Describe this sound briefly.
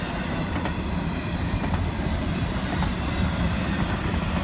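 Double-stack intermodal freight cars rolling past on steel wheels: a loud, steady rumble of wheels on rail.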